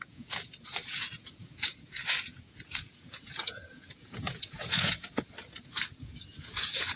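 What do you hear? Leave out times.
Split kindling sticks knocking and clattering together as they are handled, in irregular sharp clicks mixed with short rustles.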